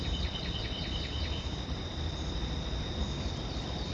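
Crickets chirping: a rapid run of short repeated chirps in the first second and a half over a steady high-pitched trill. A low steady rumble runs underneath.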